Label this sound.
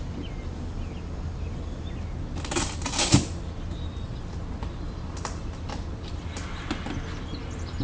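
velcro strap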